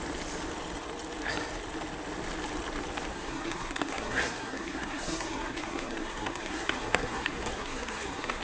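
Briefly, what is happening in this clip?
Hardtail e-mountain bike rolling along a forest trail: a steady rushing noise of tyres and moving air, with scattered clicks from the bike over the ground.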